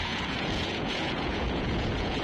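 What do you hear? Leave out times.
Steady rumble of a double-decker bus under way, with wind buffeting the microphone.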